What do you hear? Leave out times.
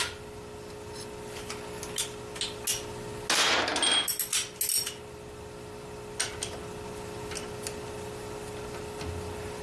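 Hand-tool work on a Ford nine-inch differential third member: a socket ratchet being worked, with scattered metal clinks and knocks.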